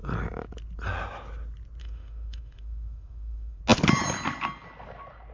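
A single shot from a Glock 20 Gen 5 10mm pistol firing a 155-grain Underwood load, about three and a half seconds in. It is followed by a short metallic ring that fades within about a second, typical of a bullet striking a steel target.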